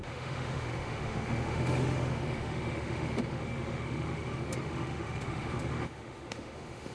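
Land Rover Defender V8 running as the truck drives along the road: a low engine rumble with road and tyre noise and a few sharp clicks. The noise drops off abruptly about six seconds in.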